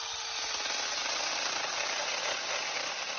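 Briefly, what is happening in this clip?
Tomyvic 6-inch 21 V battery-powered mini chainsaw running and cutting through a tree branch.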